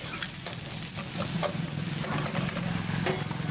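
Chopped cabbage, carrot and capsicum sizzling in hot oil in a steel wok, with a steel ladle scraping and tapping the pan at irregular moments as the vegetables are stir-fried.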